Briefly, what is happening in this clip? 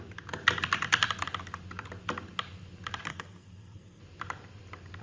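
Typing on a computer keyboard.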